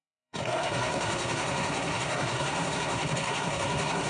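Singer sewing machine running steadily at speed, automatically stitching a one-step buttonhole. It starts abruptly about half a second in.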